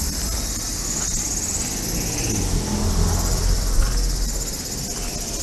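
A steady, high-pitched, rapidly pulsing trill of insects, over the low rumble of small cars passing close by.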